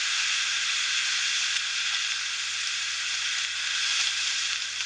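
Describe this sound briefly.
Tsunami surge breaking and churning over a harbour: a steady, hissy rush of water.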